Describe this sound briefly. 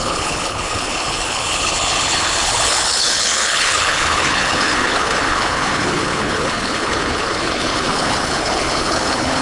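HO scale model train running on the layout track: a 1950s-era locomotive's small electric motor whirring and its wheels rolling over the rails as it hauls a string of cars.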